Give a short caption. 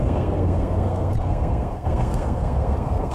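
A steady low background rumble with a few sharp knocks.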